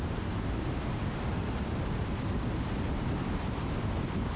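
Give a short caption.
Steady rumble and hiss of a car driving on a wet road in the rain: tyre spray and road noise with no change in pace.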